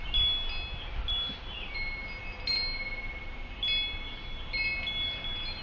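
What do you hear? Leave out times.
Metal tube wind chimes ringing irregularly in the breeze, several high notes struck at random and overlapping, sparser in the later part.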